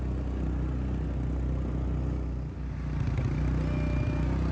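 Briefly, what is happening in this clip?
ATV engine running steadily while under way.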